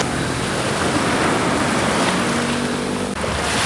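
Wind rushing on the microphone with surf washing at the shoreline, a steady hiss that shifts abruptly in level twice.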